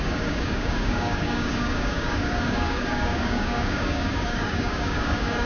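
Steady ambient hum and hiss of an empty underground metro platform, the even drone of the station's air handling with a low rumble beneath.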